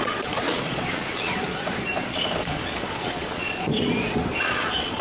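A quick run of four or five sharp clicks in the first second, the first the loudest, and another click near four seconds, over faint, short bird chirps.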